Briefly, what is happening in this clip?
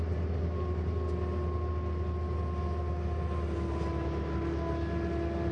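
Case CX160 excavator's diesel engine running steadily under digging load, heard from inside the cab, with a steady hydraulic whine that shifts slightly in pitch as the controls are worked. A few short clicks and knocks come through now and then.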